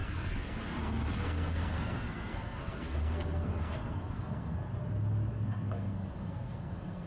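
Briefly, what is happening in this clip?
Street traffic: car and truck engines and tyres rumbling as vehicles pass, swelling and fading.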